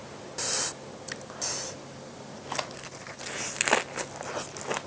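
A lettuce wrap being bitten into and chewed, with wet crunching and clicking mouth sounds that thicken about three to four seconds in. Two short rustles come in the first two seconds.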